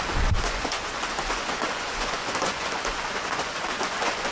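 Rain falling on a tent, with many scattered single drops ticking on it, and a low thump about half a second in.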